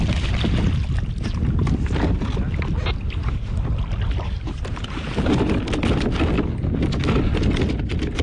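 Wind buffeting the microphone, with splashing and a rapid run of short knocks as a gaffed yellowfin tuna thrashes at the surface and is hauled onto a plastic kayak.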